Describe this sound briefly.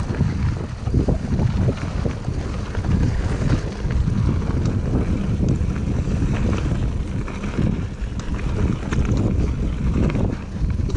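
Wind buffeting the microphone while a mountain bike rolls over dirt singletrack, its tyres rumbling.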